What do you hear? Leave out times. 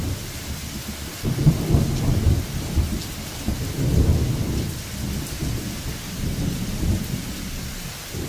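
Thunderstorm: steady rain falling, with low rolling thunder rumbling again and again, swelling louder several times.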